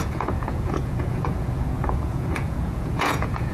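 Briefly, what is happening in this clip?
Hard plastic clicking and knocking as a mower's air filter cover is handled and pressed back onto its housing: about seven separate clicks.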